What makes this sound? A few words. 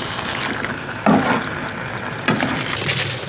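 frying pan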